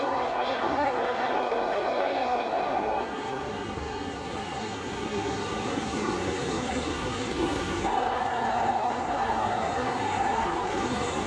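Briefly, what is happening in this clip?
CN freight locomotive air horn sounding four blasts.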